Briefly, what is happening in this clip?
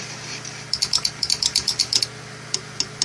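Logitech G305 wireless gaming mouse being clicked, its buttons giving sharp clicks in rapid bursts.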